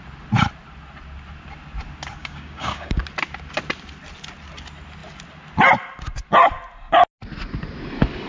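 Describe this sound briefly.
A dog barks at something in a hole among tree roots.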